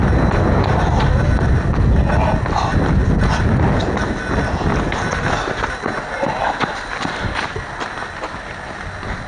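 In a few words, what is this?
footsteps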